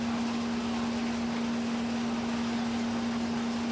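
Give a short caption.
A steady hum at one constant pitch over an even hiss, unchanging throughout.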